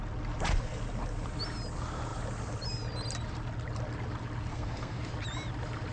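Steady low hum and light water noise around a kayak, broken by a sharp knock about half a second in. A few short, wavering high bird calls come through.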